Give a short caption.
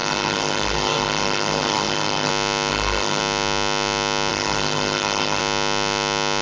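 Steady electrical hum with a stack of even overtones, unchanging throughout and with no other sound over it.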